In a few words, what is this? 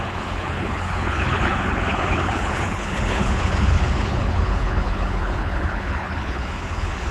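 traffic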